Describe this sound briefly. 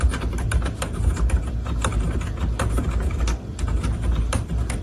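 Continuous typing on a Hansung GK787SE OfficeMaster keyboard with lubricated, low-noise Hawk non-clicky switches: a fast, even run of quiet key strokes.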